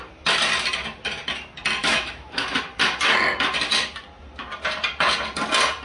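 Hard plastic parts and blade inserts of a kitchen vegetable chopper set being handled, clattering and clicking against each other in an irregular run of knocks.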